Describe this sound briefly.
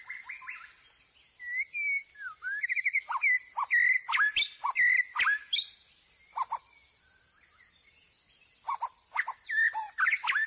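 White-rumped shama singing: varied whistled phrases broken by runs of rapid, harsh chattering.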